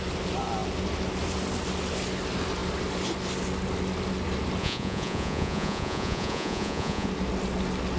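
Sportfishing boat's engine running steadily under way, a constant low drone with a steady hum, over the rush of water churned up at the stern.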